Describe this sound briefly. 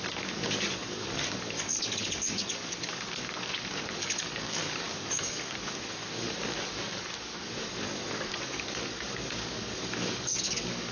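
Hummingbirds chattering in short clusters of high, sharp chips, several times, over a low steady hum.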